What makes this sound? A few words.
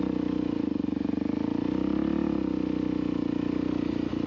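engine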